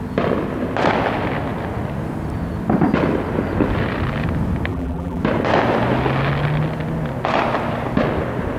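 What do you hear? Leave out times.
Amateur fireworks going off.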